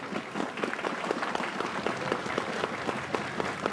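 Crowd applauding, many hands clapping steadily, in response to a welcome speech.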